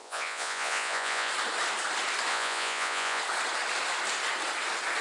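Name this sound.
audience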